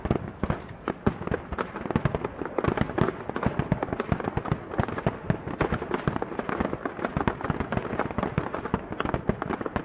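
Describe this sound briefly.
Fireworks display: aerial shells bursting one after another in a dense, continuous run of bangs.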